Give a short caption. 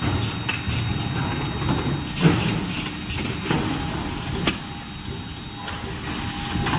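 Forging line with an induction heating furnace and presses running. Frequent short metallic clanks and knocks sound over a steady machine hum and a thin, steady high-pitched whine.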